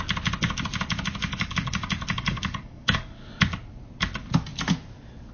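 Computer keyboard keys clicking as code is selected and deleted in a text editor: a quick, even run of keystrokes for about three seconds, then a few separate key presses.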